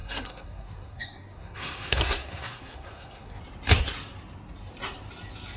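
Budgies in a wire cage: scattered light clicks and scratchy rustles, with one short faint chirp a little after half a second in and a louder knock about three and a half seconds in.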